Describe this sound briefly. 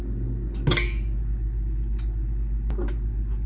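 Food sizzling in a hot wok while a metal spatula scrapes and clinks against the pan.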